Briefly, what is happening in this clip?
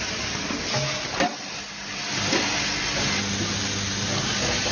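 Packing-line machinery running.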